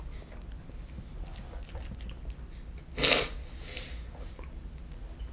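A man eating spicy ramen: faint chewing and mouth sounds, with one short, sharp rush of breath about three seconds in and a small click near the end.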